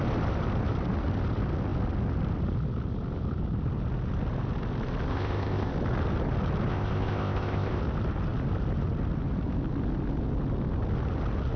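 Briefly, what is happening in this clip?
Buckeye Dragonfly powered parachute trike in flight: its engine and propeller running steadily as a loud, dense rumble. The tone shifts abruptly a few times.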